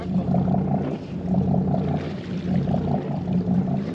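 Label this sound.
boat engine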